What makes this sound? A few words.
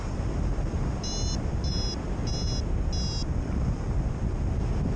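wind noise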